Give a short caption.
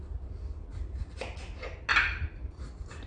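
Kitchen knife slicing a peeled cucumber into rounds on a cutting board: slow, irregular strokes through the flesh, a few ending in a sharper tap on the board.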